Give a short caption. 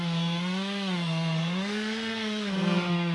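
Two-stroke chainsaw running at high speed while cutting into a standing dead tree. Its pitch rises and falls as the bar meets the wood.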